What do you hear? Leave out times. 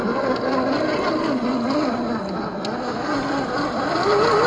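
Whine of a 1/10-scale RC crawler's brushed 540 45T electric motor and gear drivetrain, rising and falling in pitch with the throttle as it climbs.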